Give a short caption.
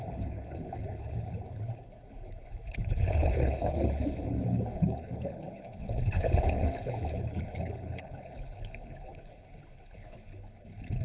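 Scuba divers' exhaled breath bubbling out of their regulators, heard underwater.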